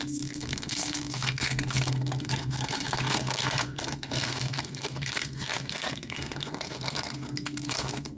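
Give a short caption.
Foil wrapper of a Pokémon booster pack being torn open and crinkled by hand as the cards are pulled out.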